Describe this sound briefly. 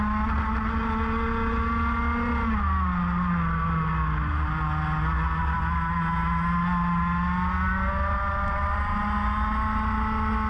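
Racing kart engine running hard.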